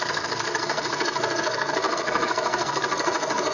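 Hegner fret saw (scroll saw) running with its blade sawing through a thin wooden board: a steady, rapid, even chatter of the reciprocating blade.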